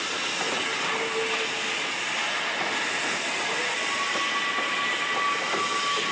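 Freight train of empty Trailer Train flatcars rolling past: a steady rushing of steel wheels on rail. From about three and a half seconds in, a faint high wheel squeal runs over it.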